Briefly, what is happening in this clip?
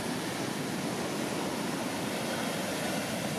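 Ocean surf breaking and whitewater washing up the sand, a steady rushing noise that swells louder and eases off as the waves come in.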